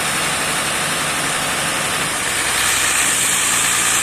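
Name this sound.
bus engine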